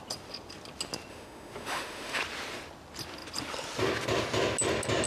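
Light metallic clicks and clinks of tools and parts being handled at the engine's timing-belt end, with a louder stretch of clattering and handling noise from about four seconds in.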